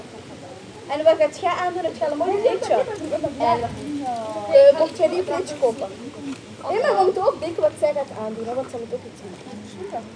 Leuven, Belgique - Young people in the park
In a quiet park, wind in the sycamores and some young people discussing.
13 October 2018, 16:05